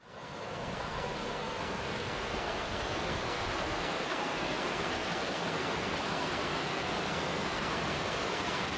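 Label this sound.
creek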